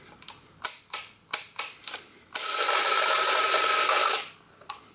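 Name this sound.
film camera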